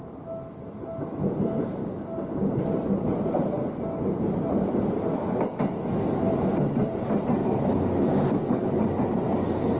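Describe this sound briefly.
Seibu 2000 series electric train running into a station and braking to a stop.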